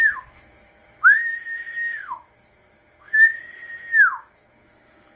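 A man whistling a series of single-pitch notes, each held about a second and sliding down at the end, roughly every two seconds. The whistle serves as a test tone into the microphone to drive a Collins 30L-1 linear amplifier on single sideband while its output power is read.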